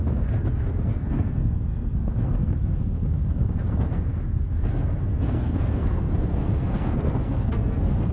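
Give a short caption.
Steady wind rushing over the microphone of a moving motorcycle, with the bike's engine running underneath.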